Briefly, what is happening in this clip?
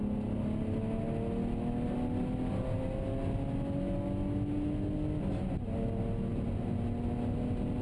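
BMW E36 325i race car's straight-six engine heard from inside the cockpit at racing pace. It runs up in pitch through the gears, dropping back at each upshift, over a steady rumble of road and tyre noise.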